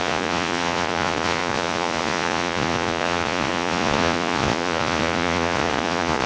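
Steady rush of surf and churned water with the low, even drone of a center-console boat's outboard engines passing through the inlet.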